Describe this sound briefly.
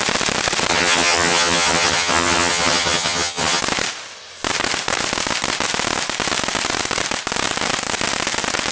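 Broeckhoff Titanium Thunder Fountain ground fountains crackling: a loud, dense, rapid crackle of many small pops from the burning fountains.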